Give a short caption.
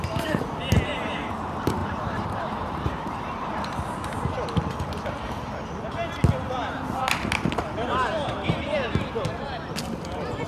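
A football being kicked during play: a series of sharp, irregular thuds.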